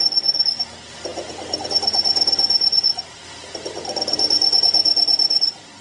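Metal lathe tool cutting the end of a spinning steel driveshaft tube: a high-pitched cutting whine over a rapid rattling chatter, in three passes with short quieter pauses as the cut stops and starts.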